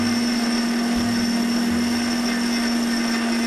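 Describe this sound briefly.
Electric mixer grinder with a steel jar blending jackfruit and coconut milk.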